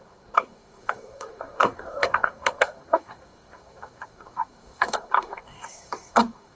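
Irregular light clicks and taps of plastic and metal engine parts being handled, as a part of a small mower engine is fitted and its screws are lined up.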